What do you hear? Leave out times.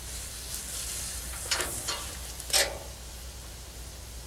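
Pump sprayer wand spraying liquid onto an air-conditioner condenser coil.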